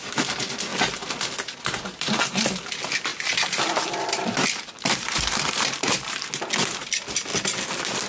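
Clear plastic wrap and tape being pulled and peeled off a cardboard box, with irregular crinkling and crackling throughout.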